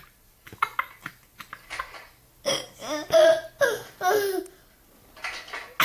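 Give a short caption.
Laughter in short, repeated bursts, some breathy and some pitched.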